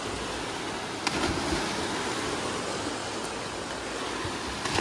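Flooded, fast-flowing river rushing steadily. Two sudden splashes, about a second in and again about four and a half seconds in, as swimmers jump off the causeway into the water.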